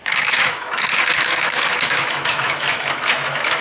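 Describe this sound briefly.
Many plastic marbles released together clatter down a Hubelino and Duplo marble run.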